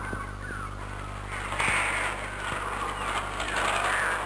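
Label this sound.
bird flock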